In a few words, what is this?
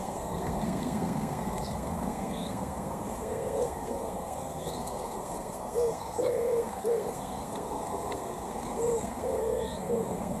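pigeon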